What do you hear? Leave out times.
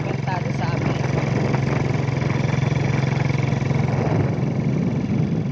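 Small motorcycle engine running steadily while being ridden, a constant low hum with road and air noise.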